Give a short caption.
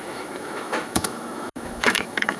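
Computer keyboard keystrokes.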